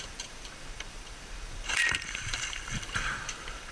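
A sharp knock about two seconds in, then splashing water and line handling as a fish hooked on a ditty-pole hand line is hauled toward the kayak.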